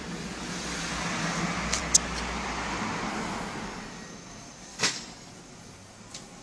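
A road vehicle passing, its noise swelling and then fading over about three seconds. There are two sharp clicks, a small one about one and a half seconds in and a louder one about four and a half seconds in.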